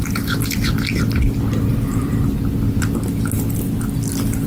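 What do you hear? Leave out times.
Kittens chewing and biting raw liver: faint, irregular clicks and smacks of eating, over a low steady hum.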